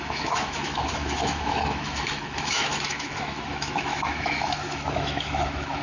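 American bully dog chewing raw pork: irregular wet smacks and clicks of the jaws.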